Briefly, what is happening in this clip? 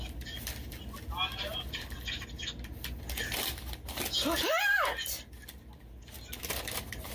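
A clothes iron and paper being handled: scattered light scrapes, clicks and rustles over a steady low hum.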